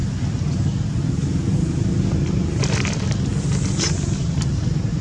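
Steady low outdoor rumble with a few short crackles of dry leaves about two and a half seconds in and again about a second later.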